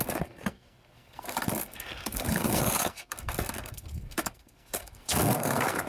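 Skateboard wheels rolling over concrete paving slabs, a rumble with sharp clicks, swelling and fading as the board passes. It is loudest from about five and a half seconds in, when the board rolls up close.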